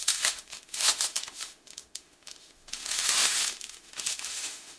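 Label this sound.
foil wrapper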